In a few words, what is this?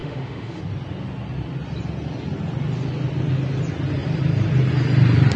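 motorcycle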